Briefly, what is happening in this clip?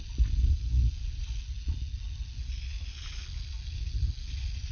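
Garden hose spray nozzle watering potted succulents: a steady high hiss of spraying water, with irregular low thumps and rumble on the microphone.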